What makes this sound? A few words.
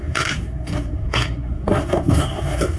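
plastic cover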